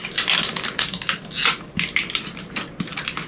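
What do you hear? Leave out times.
Plastic wrapping on an LOL Surprise ball crinkling and tearing as it is peeled off by hand, in irregular crackles and short rustling bursts.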